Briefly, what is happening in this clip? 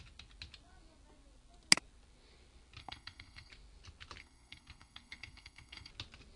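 Computer keyboard being typed on, faint key clicks in short runs.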